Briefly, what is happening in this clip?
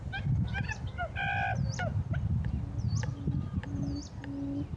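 Many small birds chirp over a gusty low rumbling.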